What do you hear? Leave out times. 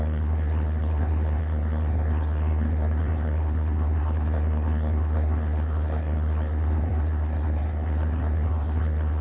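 Steady drone of a Cessna 172's piston engine and propeller in flight, heard inside the cockpit, holding an even pitch and level throughout.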